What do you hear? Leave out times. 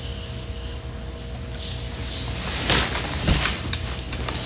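Soft rustling and a few light clicks from someone shifting and handling things, over a faint steady hum.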